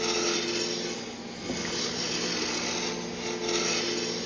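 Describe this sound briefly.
Wood lathe running with a turning gouge cutting a spinning wooden mallet blank, roughing the handle down to diameter.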